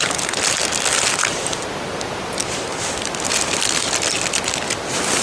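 Cellophane snack-cake wrapper crinkling faintly in the hands as it is pulled off a cupcake, in scattered short crackles.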